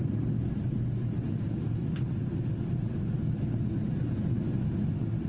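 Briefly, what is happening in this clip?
Steady, low-pitched cabin noise of a Boeing 777-200 in the climb after takeoff: engine and airflow noise heard from inside the passenger cabin, unchanging in level.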